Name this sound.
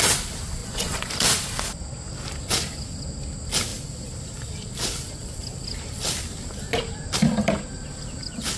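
knocking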